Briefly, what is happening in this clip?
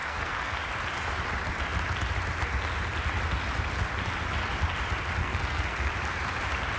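Concert audience applauding.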